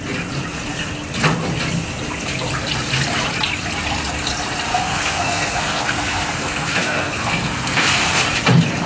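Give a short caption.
Water running from a handheld shower sprayer and wall tap, splashing over a dog and into a concrete sink as the dog is rinsed. Scattered short knocks and clatter run through it.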